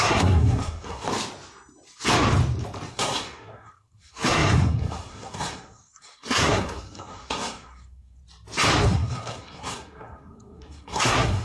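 Lead-hand jab punches (kizami zuki) landing on a spring-mounted wooden makiwara board: six heavy thuds about two seconds apart, each with a short ringing tail and a softer knock about a second after it.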